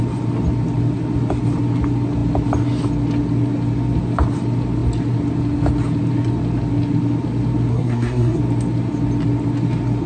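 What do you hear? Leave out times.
Steady hum of a running air fryer's fan, with a knife cutting through smoked sausage onto a wooden cutting board and a few sharp taps of the blade on the board.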